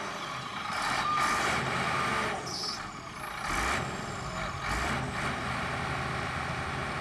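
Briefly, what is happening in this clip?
Heavy diesel earthmoving machinery running steadily, with repeated sharp metal clanks and knocks through much of the stretch.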